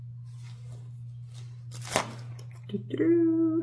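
Soft rustling and crinkling of a quilted fabric project folder with clear vinyl pockets being handled and opened, with a sharper crinkle about two seconds in. A steady low hum runs underneath.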